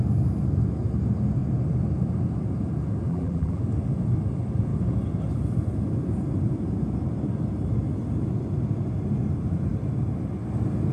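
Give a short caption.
Cabin noise of an Airbus A220 on final approach, heard from a window seat over the wing.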